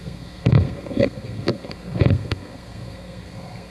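Handling noise from a handheld wireless microphone being picked up and passed over: a handful of knocks and bumps, the two loudest a little under a second in and just after two seconds in, with lighter taps between.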